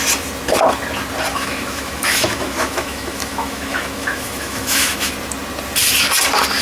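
Heavy watercolour paper pages being handled and smoothed flat by hand: a sharp tap about half a second in, then several brief rubbing swishes of hands and paper, the longest near the end.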